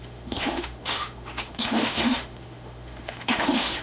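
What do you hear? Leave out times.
Wet slurping and sucking as a long strand of cheese-covered rosé tteokbokki is drawn into the mouth, close to a clip-on microphone. It comes as a string of short bursts, about eight or nine, with mouth noises between them.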